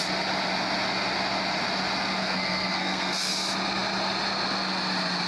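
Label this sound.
heavy transporter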